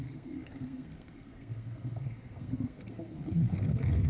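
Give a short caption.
Scuba diver's regulator breathing heard through an underwater camera housing.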